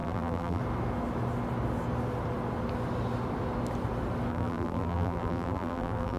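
Steady low electric hum and rumble of a Metro-North M8 electric train pulling away from the station, with one short tap near the end.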